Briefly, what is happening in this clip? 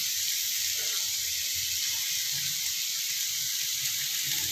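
Marinated fish pieces sizzling in an oiled ridged grill pan.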